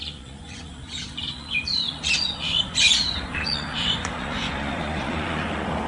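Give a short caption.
Small birds chirping.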